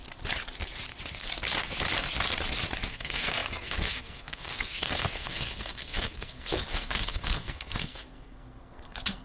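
US paper banknotes being handled: a dense crinkling rustle as stacks of bills are shuffled, fanned out and flicked by hand. The rustle thins to a few sharp crackles near the end.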